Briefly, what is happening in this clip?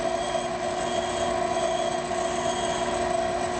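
Pedestal grinder with a high-speed steel fly cutter tool bit held against its spinning wheel: a steady grinding whine over the motor's hum while the bit's front face is ground flat.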